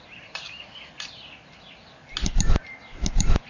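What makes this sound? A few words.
spoons on plates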